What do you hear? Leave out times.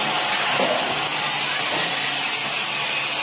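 Band saw running steadily as it cuts through frozen tuna, a constant hiss with a faint high whine, with a few knocks and scrapes as the frozen fish are shoved across the steel table.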